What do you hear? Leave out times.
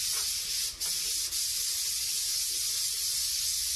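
High-pressure water jet hissing as it sprays and spatters against the mud-caked crawler track and undercarriage of a New Holland 8060 combine harvester.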